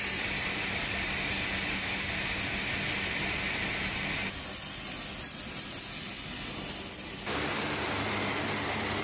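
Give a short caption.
Lockheed C-130J Hercules turboprop engines and propellers running steadily, a loud even roar with a steady hum.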